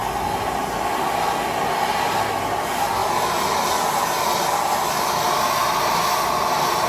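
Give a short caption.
Handheld blowtorch flame hissing steadily as it is played over oil paint on a canvas.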